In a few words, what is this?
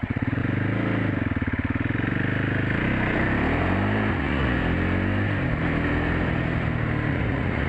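ATV engine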